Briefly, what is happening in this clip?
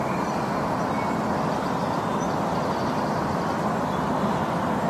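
Steady outdoor background hum of distant road traffic, with faint, scattered bird chirps over it.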